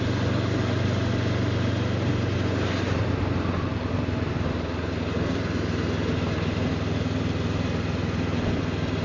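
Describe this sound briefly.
Honda CB500X parallel-twin engine running steadily while riding, with wind and road noise.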